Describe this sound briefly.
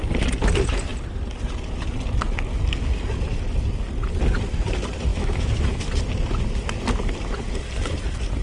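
Full-suspension mountain bike descending a steep, rutted, rocky trail: tyres rolling over stones and the bike rattling with many small knocks, over a constant low rumble of wind on the microphone.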